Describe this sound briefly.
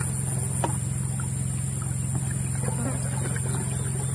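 Water splashing faintly as it is poured from a plastic bucket into a knapsack sprayer tank, over a steady high insect chorus.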